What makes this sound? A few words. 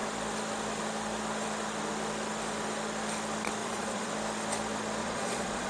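electrical hum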